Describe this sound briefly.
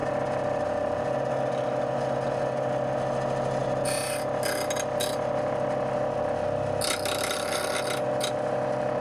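Bench grinder motor running with a steady hum while a steel drill-bit shank is ground on its wheel.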